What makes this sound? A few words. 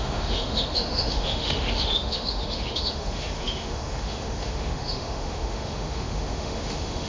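bird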